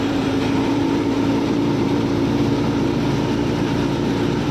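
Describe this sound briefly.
Miniature model wheat thresher running steadily.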